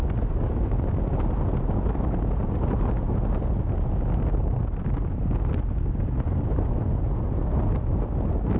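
Steady wind buffeting on the microphone over the low rumble of a vehicle driving along the road.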